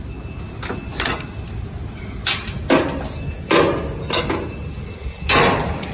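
Metal clicks and knocks of a screwdriver working on a run capacitor's mounting bracket and the metal can capacitor being pulled out of an air conditioner condenser unit: about six sharp knocks, the loudest about three and a half seconds in.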